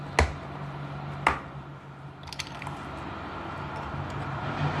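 Plastic snap latches of a 115-in-1 screwdriver bit case clicking open: two sharp clicks about a second apart, then lighter plastic clicks as the lid comes off and the pry picks are handled, over a low steady hum.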